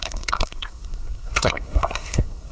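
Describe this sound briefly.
Water sloshing and gurgling around a camera at and just under the sea surface, with a steady low rumble.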